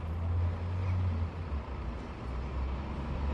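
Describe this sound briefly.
Diesel buses in town traffic, engines running at the stop.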